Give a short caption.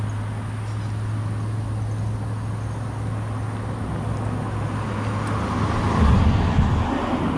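Road traffic noise: a steady low rumble.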